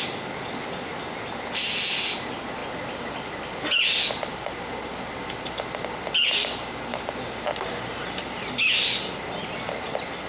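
A bird calling outdoors: five short, high calls about two seconds apart, with scattered light clicks between them.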